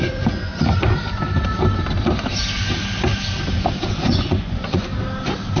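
Irregular clicks and knocks of hands working the BMW E36 fuel sender's rubber seal and plastic locking ring back into the fuel tank opening.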